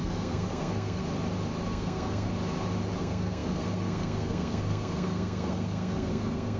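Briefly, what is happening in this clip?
Motorboat engine running steadily at speed, with water splashing against the hull and wind buffeting the microphone.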